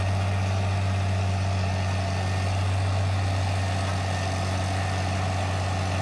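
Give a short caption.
Caterpillar 816 soil compactor's diesel engine running steadily at working revs.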